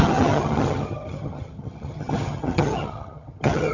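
A wrestler's body slamming onto a wrestling ring's canvas mat, one loud thud with echo off the hall. Then the referee slaps the mat twice, less than a second apart, in a pinfall count, with voices calling out each count.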